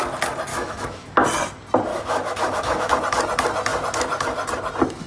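Kitchen knife slicing garlic cloves on a wooden chopping board: quick, even taps about four or five a second, with louder knocks about a second and a half and two seconds in and again near the end.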